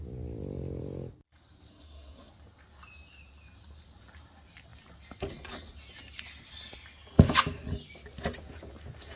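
A puppy's short, low, pitched vocal sound lasting about a second, then faint scuffling with a few sharp knocks, the loudest about seven seconds in.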